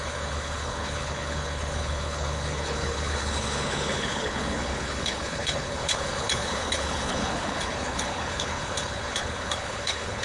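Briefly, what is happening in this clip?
Engine of a track-mounted soil-nail drill rig running steadily.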